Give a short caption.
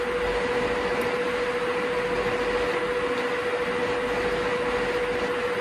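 Small-form-factor ITX gaming PC running under test, its cooling fans making a steady whir with a constant mid-pitched hum tone and fainter higher tones.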